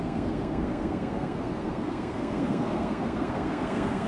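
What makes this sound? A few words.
ocean waves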